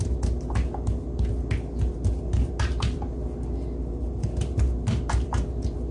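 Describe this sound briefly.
Hands patting and pressing soft, oiled porotta dough flat against a granite countertop.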